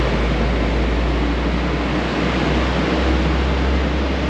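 Steady outdoor background noise: an even hiss over a low rumble, with no single event standing out.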